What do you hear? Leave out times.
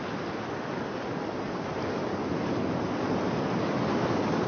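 Ocean surf.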